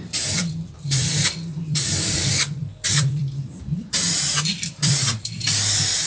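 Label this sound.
spray can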